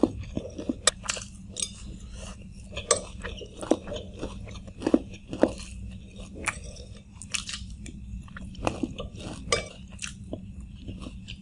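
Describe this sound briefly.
Close-miked crunching and chewing of chanachur makhani, a crisp fried snack mix with onion and chilli, eaten by the spoonful, with many sharp irregular crunches. Now and then a metal spoon scrapes and clinks on a ceramic plate.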